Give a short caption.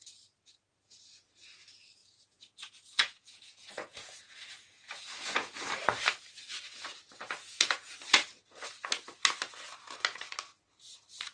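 A sheet of paper being folded by hand: rustling and crackling as it is handled and slid, with sharp crisp snaps as the folds are creased flat, in spells separated by short pauses.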